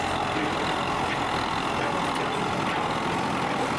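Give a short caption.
Kubota M9540 tractor's four-cylinder diesel engine running steadily under load as it pulls a disc plough through dry soil, with occasional clicks and clatter.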